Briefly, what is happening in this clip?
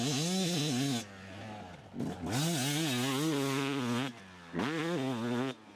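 2020 Yamaha YZ250's single-cylinder two-stroke engine ridden hard off-road. It revs up and drops back again and again as the throttle is worked and gears change, in loud bursts with short lulls between them.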